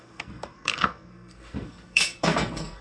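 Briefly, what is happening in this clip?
Screwdriver and hands working on a motorcycle's plastic air filter housing: irregular clicks, taps and knocks.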